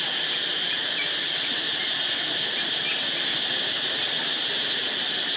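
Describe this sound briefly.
Steady insect chorus, a high even buzz.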